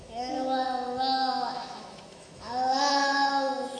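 A young child singing two long, held notes, each lasting about a second and a half, with a short break between them.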